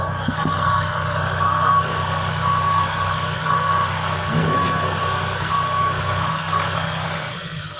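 A crane's engine running under a steady drone while its warning alarm beeps about once a second as it moves a load on its hook. The beeping stops about six seconds in, and the engine drone falls away shortly after.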